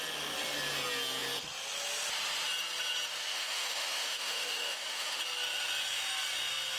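Small handheld rotary tool with a cutoff wheel grinding through metal, a steady high-pitched whir and hiss that eases briefly about a second in. It is cutting off metal pieces that stick out and get in the way.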